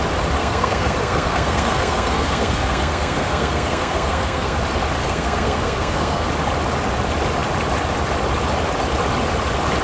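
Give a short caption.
Creek water sheeting over a flat rock ledge and pouring into a small white-water chute: a steady rushing, splashing flow that holds an even level throughout.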